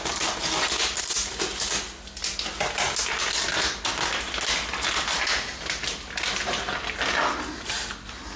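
Plastic bags crinkling and rustling as pieces of pheasant meat are unwrapped by hand, in a run of irregular crackles and clicks that thins out near the end.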